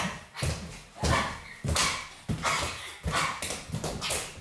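Exercise balls (gym balls) bouncing on the floor as two riders hop along on them: a quick, uneven run of heavy thumps, about two to three a second.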